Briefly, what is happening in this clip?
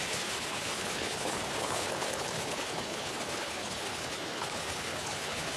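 Steady rain falling, an even hiss with a few sharper ticks of single drops.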